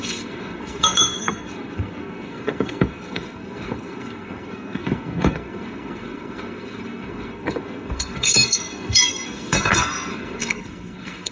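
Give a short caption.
Metal fittings and a steel spanner clinking and knocking on a workbench as a flowstopping gas bag's metal neck fitting is handled. There are scattered clicks and a knock.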